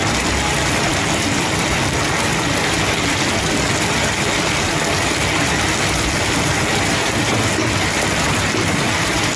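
Thick yogurt and gram-flour curry simmering in a kadai: a steady soft hiss and patter of bubbling, at the stage where the oil has separated and risen through the mixture. A couple of faint clicks near the end.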